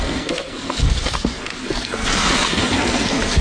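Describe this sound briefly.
Mountain bike rolling down a dirt trail: a low rumble of tyres on dirt with scattered knocks and rattles from the bike over bumps.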